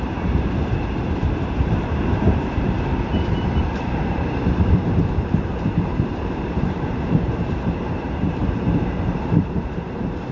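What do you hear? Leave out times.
Seoul Subway Line 8 train running through a tunnel, heard from inside the carriage.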